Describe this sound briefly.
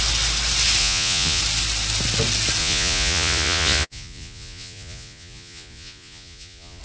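Dosa batter sizzling on a hot iron tava as it is spread into a round with a ladle.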